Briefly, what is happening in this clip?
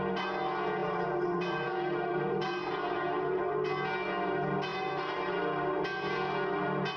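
Full swinging peal of four church bells tuned D, D-sharp, F and G, ringing together as a dense, unbroken stream of overlapping strikes.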